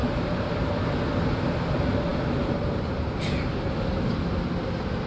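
MR-63 rubber-tyred Montreal Metro train heard from inside the car, running with a steady rumble and a whine that slowly drops in pitch as it slows into a station. A short hiss comes about three and a half seconds in.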